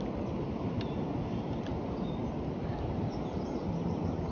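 Steady roar of fast water running through the rapids below a dam, with no change over the few seconds.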